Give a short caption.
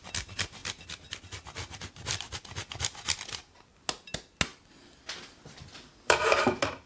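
Parmesan cheese being grated.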